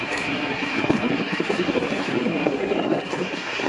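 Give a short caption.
A Boeing 747SP's four jet engines at takeoff power as the jet rolls down the runway and rotates.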